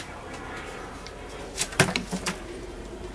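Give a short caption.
Scattered sharp clicks and light clattering knocks in about four short clusters, the sound of hands handling the camera, wires and fittings at close range.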